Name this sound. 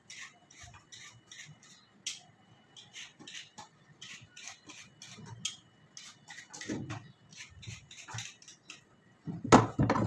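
vegetable peeler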